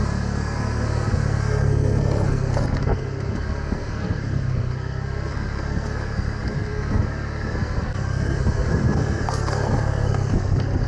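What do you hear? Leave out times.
Honda motor scooter's small engine running steadily at low speed on a rough dirt road.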